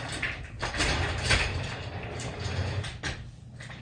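A small swivel desk chair being handled and moved: a run of knocks and clatter over a low rumble. It is loudest about one and a half seconds in and fades toward the end.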